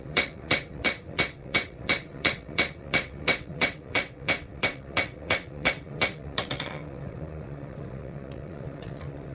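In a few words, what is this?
hammer and anvil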